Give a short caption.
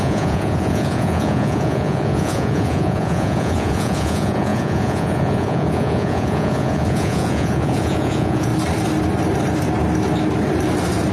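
Ride noise inside an old articulated Ikarus diesel city bus on the move.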